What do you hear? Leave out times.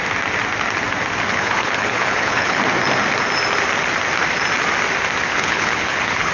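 Steady rain falling, a dense hiss of drops with many close, sharp drop hits.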